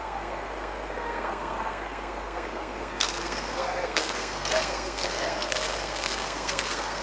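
Soundtrack of amateur camcorder footage of World Trade Center Building 7, played over the hall's loudspeakers. Under a steady hiss, faint distant voices are heard, then from about three and a half seconds in comes a string of sharp, irregularly spaced cracks or bangs, which the lecturer takes as proof that the building was blown up.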